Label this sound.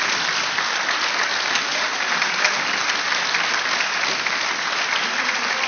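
applause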